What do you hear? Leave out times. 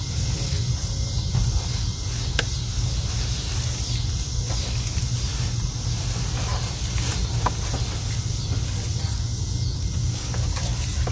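Hand squeezing and kneading thick wet powder paste in a plastic bowl, soft squelching with a few faint clicks, over a steady outdoor hiss and low rumble.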